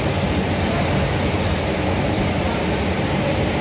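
Indian Railways express passenger coaches rolling past at close range: a steady running noise of steel wheels on the rails.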